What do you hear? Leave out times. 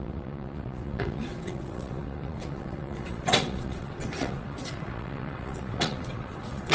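Semi-trailer landing gear being cranked by hand: scattered clicks and metal clunks from the crank handle and gearbox.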